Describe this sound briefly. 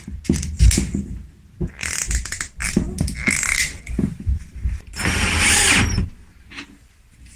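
Plastic fittings being handled and clipped onto the rim of a metal mesh basket: a quick run of clicks, knocks and rattles.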